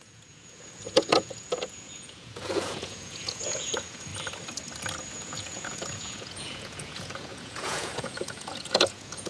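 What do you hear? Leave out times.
Coconut milk being hand-squeezed from wet grated coconut and pouring into a plastic jar: liquid trickling and splashing with squelching handfuls of coconut, plus a few sharp knocks.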